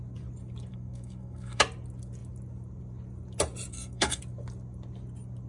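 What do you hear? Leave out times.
A metal ladle knocking and clinking against the sides of a stainless steel soup pot as it stirs the broth, in scattered separate strikes, over a steady low hum.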